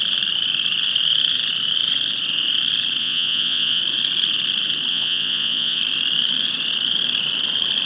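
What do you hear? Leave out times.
A dense, deafening chorus of spring peepers with other frogs mixed in: countless short, high, rising peeps blending into one continuous din.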